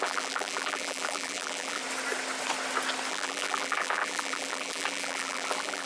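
A goat biting and chewing raw carrot slices: irregular crisp crunches, with an occasional louder snap as a slice breaks.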